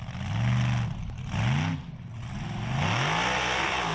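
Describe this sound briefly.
Off-road mud truck's engine revving hard, its pitch climbing and dropping again and again as the driver works the throttle through the course, with a few brief breaks in the sound.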